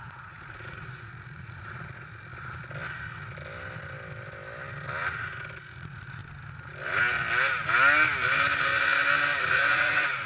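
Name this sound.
motorcycle engine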